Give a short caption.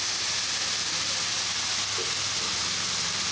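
Chicken pieces in onion-chilli masala sizzling steadily in oil in a nonstick kadai while a wooden spatula stirs them.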